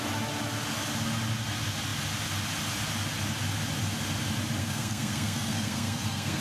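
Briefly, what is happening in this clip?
Fountain water jets spraying and falling back into a pool: a steady rushing hiss of water.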